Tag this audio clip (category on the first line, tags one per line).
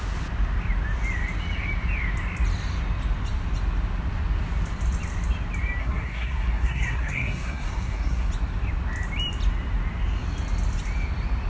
Sound effects > Animals
field-recording
birds
nature